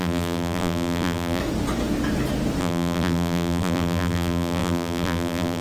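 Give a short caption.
Steady soft ticking over a low hum.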